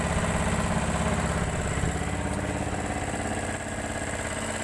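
Outrigger fishing boat's (bangka's) engine running steadily with a fast even throb, a little quieter in the second half.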